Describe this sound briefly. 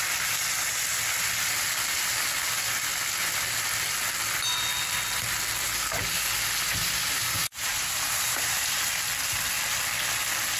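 Tandoori-marinated chicken pieces sizzling in hot fat in a ridged grill pan: a steady frying crackle.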